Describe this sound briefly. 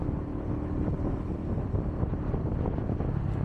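Steady road-traffic noise of vehicle engines and tyres, with wind on the microphone adding a low rumble.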